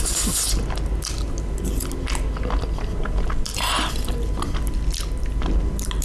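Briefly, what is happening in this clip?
Close-miked chewing and wet mouth clicks of someone eating a mouthful of cheesy spicy instant noodles.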